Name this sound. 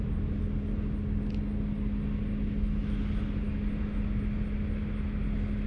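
machinery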